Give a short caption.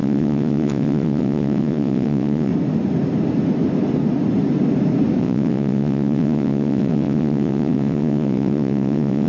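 Steady jet airliner cabin noise in flight: the constant low rush of the engines and airflow, heard from a window seat inside the cabin.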